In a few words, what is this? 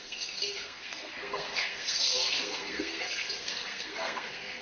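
running water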